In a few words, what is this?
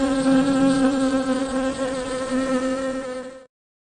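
wasp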